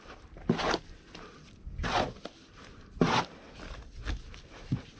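A long-handled hoe scraping and chopping through wet cement and granite-chip mortar on a board during hand mixing. There are about three slow, drawn-out scraping strokes, then a quicker run of short chops near the end.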